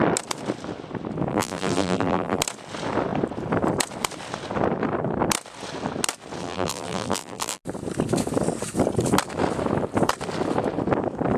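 5.56 mm military rifles fired as single shots at an uneven pace of roughly one every half-second to second, about fifteen sharp cracks in all, over a steady noisy background.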